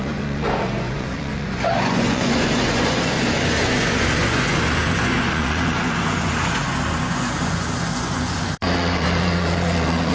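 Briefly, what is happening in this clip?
John Deere riding lawn mower's engine running steadily as the mower drives.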